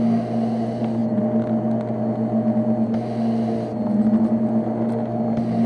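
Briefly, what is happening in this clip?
Shark upright vacuum cleaner running on carpet.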